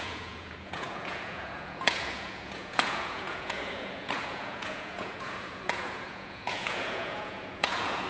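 Badminton rackets striking a shuttlecock in a rally: sharp smacks about once a second, some louder than others, each ringing on in a large echoing hall.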